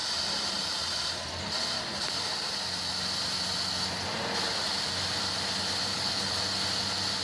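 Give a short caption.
2007 Chevrolet Impala's 3.5-litre V6, 145,000 miles on it, idling steadily. A steady high-pitched sound runs over the engine hum.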